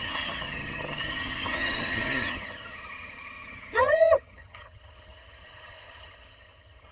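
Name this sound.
motorcycle engine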